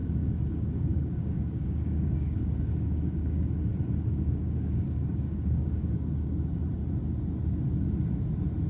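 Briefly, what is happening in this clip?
Boeing 737-900's CFM56-7B jet engines at takeoff thrust, heard inside the cabin over the wing during takeoff and initial climb: a loud, steady low rumble.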